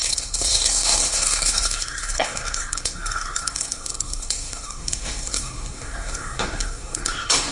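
Mustard seeds dropped into hot oil, sizzling loudly at first, then crackling and popping under a newspaper laid over the pan to stop them spattering. Birds squawk in the background.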